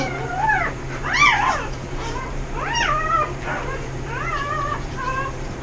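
Newborn XL American Pit Bull Terrier puppy crying in a string of short, high squeals, each rising then falling in pitch, the loudest in the first couple of seconds and fainter after that.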